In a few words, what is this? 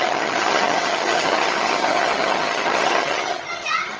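mesh machine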